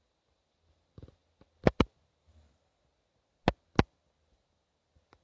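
A few sharp clicks against a quiet background: two quick pairs, about one and a half seconds in and about three and a half seconds in, with fainter ticks in between and near the end.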